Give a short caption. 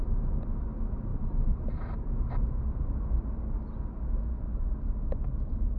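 Steady low rumble of a car's engine and tyres on a city street, heard from inside the cabin.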